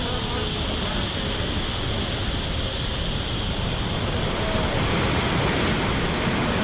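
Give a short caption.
Insects buzzing.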